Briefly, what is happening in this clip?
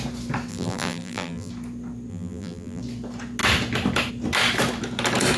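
Door being opened by its round knob: soft clicks of the latch.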